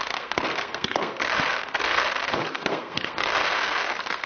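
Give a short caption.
Aerial fireworks bursting in quick succession.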